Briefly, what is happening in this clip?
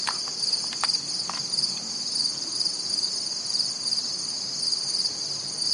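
Steady, high-pitched chorus of insects, finely pulsing without a break.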